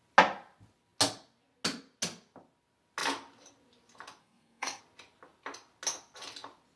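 Casino chips clicking as they are stacked and set down on a felt craps table: about ten sharp, irregular clacks, with a longer clatter of chips about three seconds in.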